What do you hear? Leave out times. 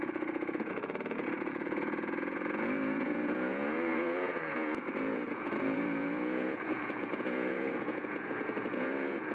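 Dirt bike engine running steadily while riding a gravel trail.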